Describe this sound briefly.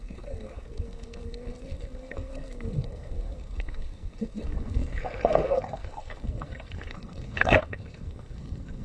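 Water heard underwater by a camera in its waterproof housing: muffled sloshing and gurgling with scattered knocks and short falling swooshes.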